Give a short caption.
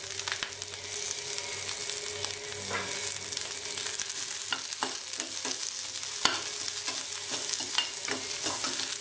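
Sliced onion and lentils sizzling in hot oil in a stainless-steel pan while a metal spatula stirs them, scraping and clinking against the pan.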